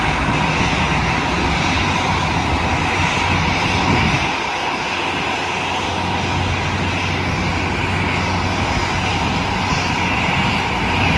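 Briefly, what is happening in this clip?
Jet engines of an Airbus A320-family airliner taxiing at low thrust: a steady whine over a low rumble.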